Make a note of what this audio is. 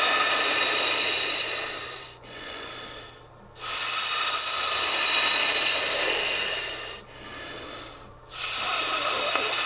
Sound effects > Animals
A snake snoring.